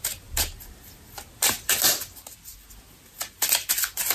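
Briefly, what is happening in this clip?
A deck of oracle cards being shuffled and handled, cards flicking and tapping in scattered soft clicks.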